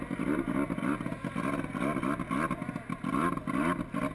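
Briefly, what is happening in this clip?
Racing boat's outboard engine heard from on board, running hard with its pitch rising and falling.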